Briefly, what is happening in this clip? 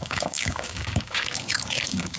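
Close-miked wet eating sounds of someone gnawing and sucking the sticky, gelatinous meat and skin off a whole pork tail: a dense, irregular run of small wet clicks and smacks from the mouth.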